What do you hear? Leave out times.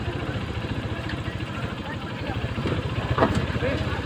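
Motorcycle engine idling steadily close by.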